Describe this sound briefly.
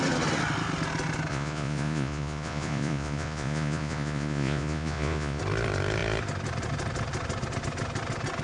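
Dirt-bike engine revving up and down over and over, its pitch rising and falling with the throttle as the bike climbs.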